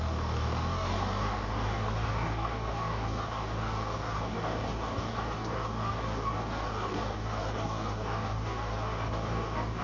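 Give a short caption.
1960 International Harvester Cub Lo-Boy's four-cylinder flathead engine running steadily as the tractor drives along in high gear.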